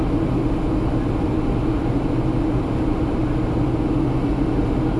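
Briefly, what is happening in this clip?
Cabin noise of a Boeing 757-300 in descent, heard inside the cabin: a steady rush of airflow and engine noise with a constant low hum, unchanging in level.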